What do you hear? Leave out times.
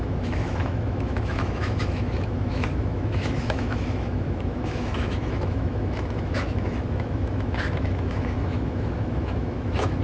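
Pages of a photobook being turned and handled: irregular paper rustles and soft flicks, over a steady low hum.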